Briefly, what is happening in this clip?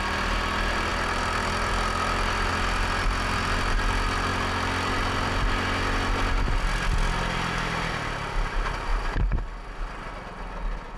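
Four-stroke racing kart engine running hard under the driver, its pitch rising on acceleration and dipping into the corners several times.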